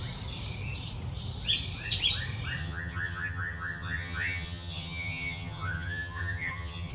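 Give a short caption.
Wild birds calling in three bursts of quick, sharp high chirps.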